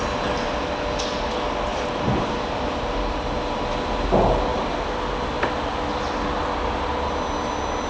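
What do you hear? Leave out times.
Steady low machine hum and rumble with faint constant tones, the background noise of a car workshop.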